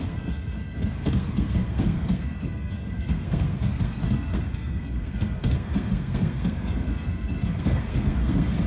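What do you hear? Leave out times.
Union Pacific gravel train of open-top hopper cars rolling past, shoved from the rear by pusher locomotives so only the cars are heard.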